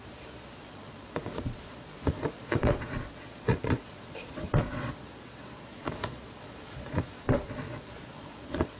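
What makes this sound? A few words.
embroidery needle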